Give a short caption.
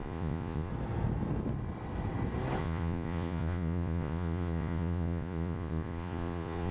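Snowmobile engine running hard in deep snow, its pitch rising and falling as the throttle is worked.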